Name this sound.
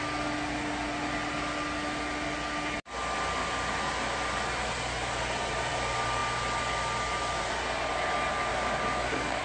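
hair dryer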